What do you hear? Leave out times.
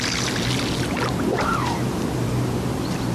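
A double-handed salmon fly rod and shooting-head line in a cast.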